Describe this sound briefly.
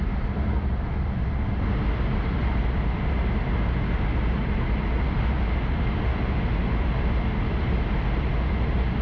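Tohoku Shinkansen train running at speed, heard from inside the passenger cabin: a steady low rumble and rushing noise, with a faint steady high tone over it.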